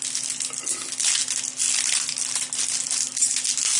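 Foil Yu-Gi-Oh Battle Pack: Epic Dawn booster pack wrappers crinkling as they are handled, a dense run of irregular crackles.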